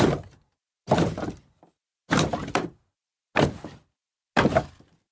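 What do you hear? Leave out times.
Pieces of wood tossed down one after another.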